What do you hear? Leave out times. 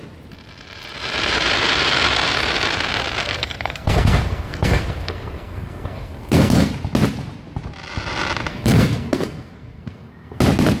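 Aerial fireworks shells bursting overhead: about a dozen sharp booms, some in quick pairs.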